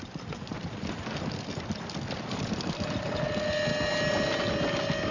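Rumble of a horse-drawn wagon bearing down at speed, hooves and wheels growing steadily louder; a steady high held note joins about three seconds in.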